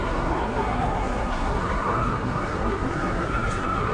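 An emergency vehicle's siren wailing, its pitch sliding slowly down, back up and down again, over the steady rumble of city street traffic.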